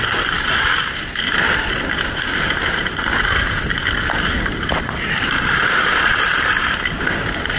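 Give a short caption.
Skis scraping and hissing over packed, groomed snow on a downhill run, the sound swelling and fading with each turn.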